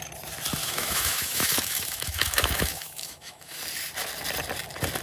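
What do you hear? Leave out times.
Clear vinyl zippered pouch being squeezed and handled, its plastic crinkling, and its zipper pulled open.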